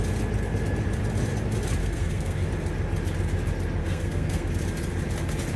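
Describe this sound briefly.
Interior of an Alexander Dennis Enviro400 MMC double-decker bus on the move: steady engine and road rumble.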